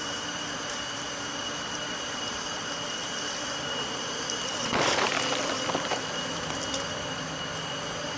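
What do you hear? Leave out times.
Steady insect drone, several high tones held throughout.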